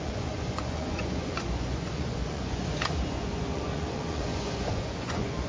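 Hydraulic sheet-metal folding machine with its pump running: a steady low hum, with a few sharp clicks about a half, one and a half, two and a half and four and a half seconds in.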